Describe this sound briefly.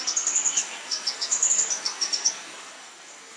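Songbird chirping.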